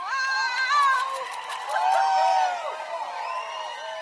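A crowd cheering and whooping, several high voices calling out over one another, loudest about a second in and again around two seconds in.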